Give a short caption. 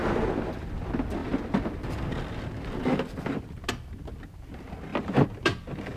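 A plastic sled being dragged across snow, its hull hissing and scraping, with footsteps crunching in the snow.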